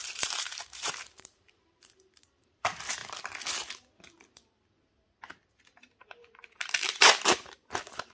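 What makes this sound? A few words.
candy wrapper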